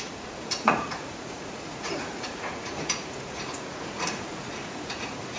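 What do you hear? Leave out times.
Small, irregular metal clicks and clinks from a C3 Corvette front brake caliper and its bolt being handled and fitted onto the brake bracket by hand.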